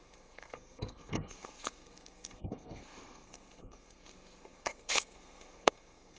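Baboons' hands and feet on a car's windscreen and bonnet, heard from inside the car: a few dull thumps, a short scrape, then three sharp taps on the glass.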